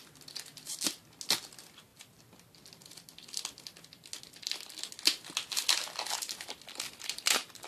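Plastic wrapper on a block of Sculpey III polymer clay crinkling as it is unwrapped by hand: scattered crackles at first, then busy crinkling from a few seconds in.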